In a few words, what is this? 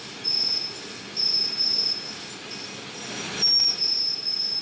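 lathe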